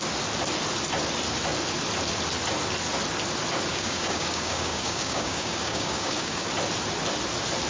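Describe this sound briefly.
Steady rain falling: an even hiss with scattered drips and drop ticks, water running off a wooden roof's eaves.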